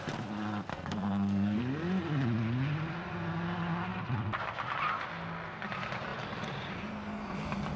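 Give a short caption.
Rally cars racing past one after another, engines revving up and down through gear changes.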